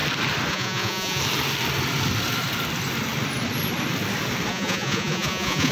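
Steady outdoor street background noise: a continuous even hiss with a low hum beneath, with no separate knocks or clinks standing out.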